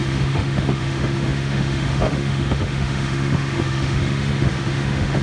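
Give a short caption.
Long-tail boat's engine running steadily at cruising speed, an even drone that holds one pitch, with occasional short knocks.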